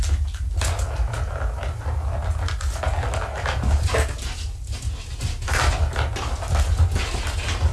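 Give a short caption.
Kittens playing with a Catit plastic trackball toy: scattered clicks, knocks and rattles from the ball batted around its circular track and from scampering paws, over a steady low hum.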